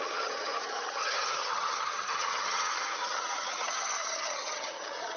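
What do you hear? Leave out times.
Electric radio-controlled scale off-road trucks driving: a steady mechanical whir of the motor and gear drivetrain, with rattling and tyre noise over wet and rough ground.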